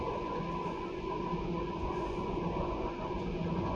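JR Kyushu 811 series electric train running at a steady speed, its external-fan traction motors giving an even hum with steady tones over the rumble of the wheels on the track.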